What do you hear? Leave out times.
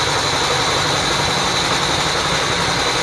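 Small engine-driven water pump running steadily at constant speed, an even drone with a thin high whine over it.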